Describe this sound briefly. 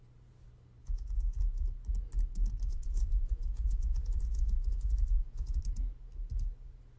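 Typing on a computer keyboard: three long runs of rapid key clicks with short pauses between them, over a faint steady low hum.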